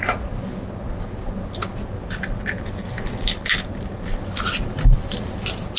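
Crisp fried cannoli shells and their aluminium-foil tubes crackling and crinkling as the shells are slid off the tubes, a scatter of small sharp crackles and clicks. There is one soft knock a little past the middle.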